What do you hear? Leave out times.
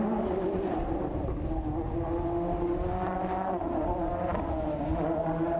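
Rally car's engine working hard on a stage, its note rising and falling several times as it accelerates and eases off.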